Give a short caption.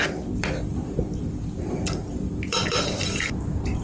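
Stainless steel mixing bowl clinking and scraping under a metal spatula as freshly churned butter grains are worked and separated from the buttermilk.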